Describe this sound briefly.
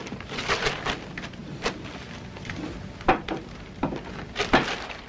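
Paper sheets rustling and crackling as they are handled and shuffled on a desk, in an irregular run of sharp crinkles with a few light knocks.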